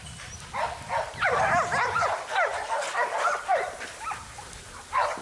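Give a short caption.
Australian Shepherds barking and yipping again and again in short, high calls while playing with a ball.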